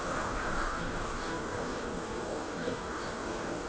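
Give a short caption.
A steady buzzing drone with faint short high chirps scattered above it.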